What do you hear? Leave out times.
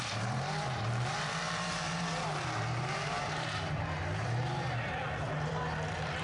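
Mega truck engines revving hard again and again, the pitch swinging up and down with each stab of the throttle.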